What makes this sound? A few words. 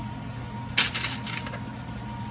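sewing clip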